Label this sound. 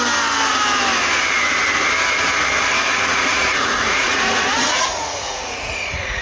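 chainsaw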